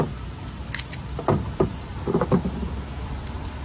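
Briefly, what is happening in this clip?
Metal keys and a small steel hitch pin lock clicking and clinking as a key is tried in the lock and the pin is handled.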